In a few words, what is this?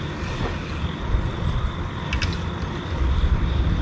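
traffic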